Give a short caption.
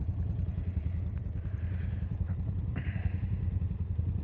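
Honda Rubicon ATV's single-cylinder engine running steadily under way on a dirt trail.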